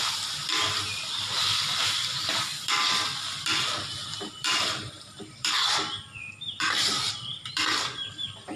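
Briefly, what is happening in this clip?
Fish cake and chilli paste in sweet soy, chilli and oyster sauces sizzling in a hot aluminium wok, stirred with a metal spatula.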